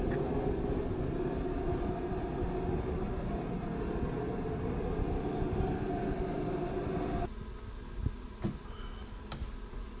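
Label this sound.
trim clips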